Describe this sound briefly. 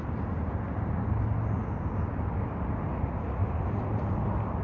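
Steady low outdoor background rumble.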